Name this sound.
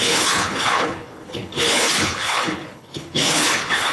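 hand plane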